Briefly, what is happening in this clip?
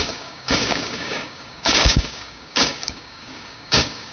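Machete strokes slashing through bamboo and brush.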